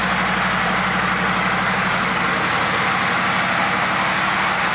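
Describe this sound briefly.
2017 Harley-Davidson Street Glide's Milwaukee-Eight 107 V-twin being started.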